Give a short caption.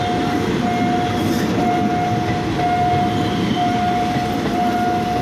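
Passenger carriages of a diesel-hauled suburban train rolling past a level crossing, with a steady rumble of wheels on the rails.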